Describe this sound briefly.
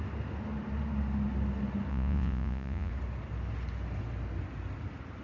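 A car going by on the road.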